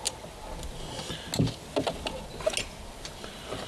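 Light clicks and taps of small plastic and metal linkage parts as hands work the throttle linkage free in an RC boat's hull: a handful of sharp separate clicks, loudest about halfway through.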